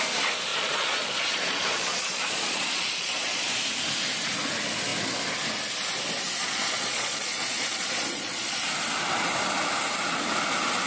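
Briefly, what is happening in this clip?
High-pressure water jet from a pressure-washer lance hissing steadily against a car's wheel, plastic hubcap and tyre, wavering as the spray is moved over them.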